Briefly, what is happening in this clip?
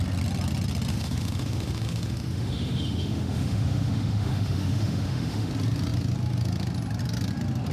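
A procession of cruiser motorcycles riding slowly past, many engines running together as a steady, loud, low sound that swells slightly as individual bikes go by.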